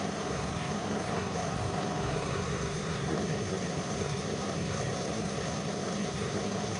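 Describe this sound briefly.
Two Ingersoll Rand electric piston air compressors starting up and running steadily, pumping their tanks up from empty.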